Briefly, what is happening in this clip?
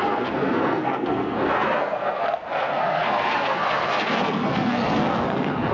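Fighter jet flying a display pass overhead.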